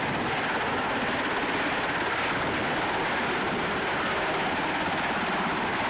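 U.S. Coast Guard MH-60 Jayhawk helicopter flying low and close, its main rotor chopping loudly and steadily over the turbine noise.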